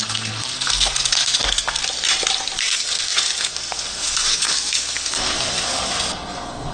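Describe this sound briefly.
Egg and bagel halves sizzling in hot pans: a steady crackling sizzle with many sharp little pops, changing abruptly at a few cuts.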